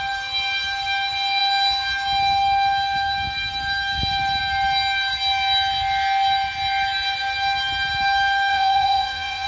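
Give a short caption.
Federal Signal 2001-130 electromechanical outdoor warning siren sounding a tornado warning, holding one steady pitch. Its loudness swells and fades as the rotating horn sweeps past.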